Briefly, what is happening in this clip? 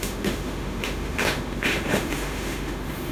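A parcel's plastic wrapping and packing tape being slit with a knife and torn by hand: irregular crinkling and crackling, with a few sharp snaps.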